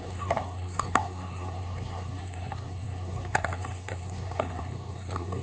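A handful of short, irregular clicks and smacks from an American Cocker Spaniel moving its mouth and paws at floor level, clustered near the start and again about three and a half seconds in, over a steady low hum.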